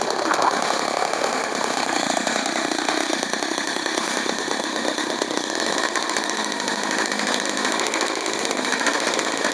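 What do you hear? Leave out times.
Model airplane engine of a Sbach 342 RC aerobatic plane running on the ground with its propeller turning.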